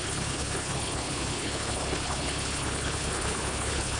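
Porsche 911 Turbo S twin-turbo flat-six idling steadily, heard up close at its quad exhaust tips.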